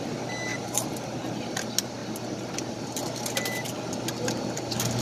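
Quarters dropped one at a time into a coin-operated laundromat dryer, each landing with a sharp click, and the dryer giving two short high beeps as it registers the coins and adds drying time. A steady low machine hum runs underneath.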